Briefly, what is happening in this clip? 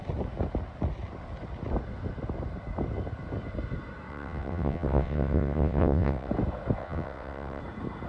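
Freight train cars rolling past close by, a loud steady rumble with wheel clatter.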